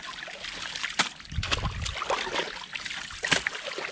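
Water sloshing and splashing as people wade through a shallow flooded field, dragging a fishing net. Irregular sharp splashes come throughout, the sharpest about three and a half seconds in.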